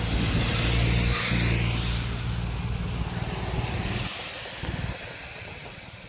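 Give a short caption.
Motor vehicle engines running and passing on a street, over a steady low rumble.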